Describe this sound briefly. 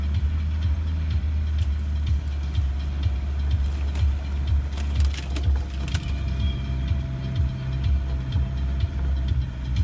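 Land Rover engine droning steadily at low speed, heard from inside the cab, with a faint wavering whine over it. Scattered knocks and rattles run through it from the body jolting over ruts.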